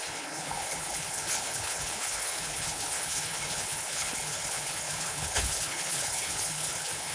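Kitchen tap running steadily, a rushing water hiss with a low hum beneath it.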